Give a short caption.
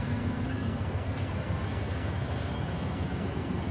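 VIA Rail passenger train led by a GE P42DC diesel locomotive approaching.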